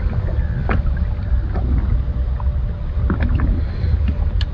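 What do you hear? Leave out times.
Water lapping and slapping against the hull of a small drifting boat. Under it runs a steady low rumble, with scattered light knocks and ticks throughout.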